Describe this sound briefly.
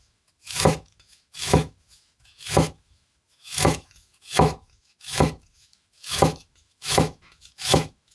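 A cleaver slicing a rolled bundle of green leaves into thin ribbons on a wooden cutting board.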